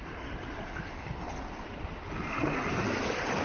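Small waves breaking and washing up a sandy shore in the shallows, with wind on the microphone. One wave rushes in louder from about two seconds in and fades near the end.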